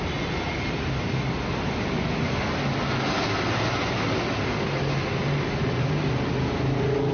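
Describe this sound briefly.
Steady road traffic noise from a busy multi-lane avenue.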